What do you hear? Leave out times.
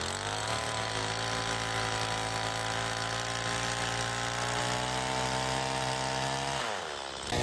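A small engine running at steady high speed, its note dropping sharply and picking back up several times through the stretch.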